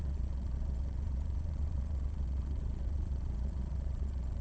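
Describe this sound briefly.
Open-wheeled sports car engine idling steadily, heard close up from a camera mounted on the car, a low even hum that does not rise or fall.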